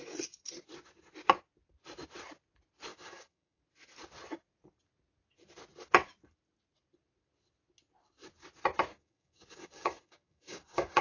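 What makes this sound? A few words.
knife chopping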